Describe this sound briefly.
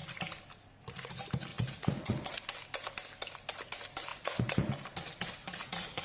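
Wire balloon whisk beating eggs and sugar in a stainless steel bowl.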